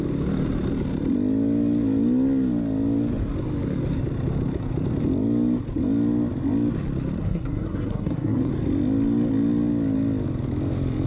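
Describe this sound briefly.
Enduro dirt bike engine revving, its pitch climbing and dropping back again and again as the throttle is opened and closed over rough ground.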